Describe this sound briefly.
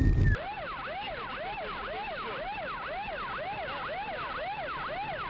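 Police car siren.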